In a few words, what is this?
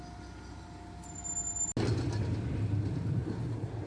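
tram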